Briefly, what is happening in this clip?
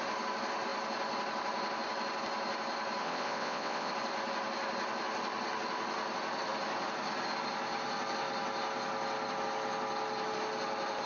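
Animal feed crumbler running steadily while feed pellets are fed in and crushed, an even mechanical drone with a steady whine held through it.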